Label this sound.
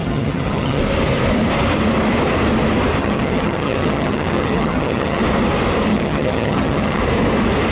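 train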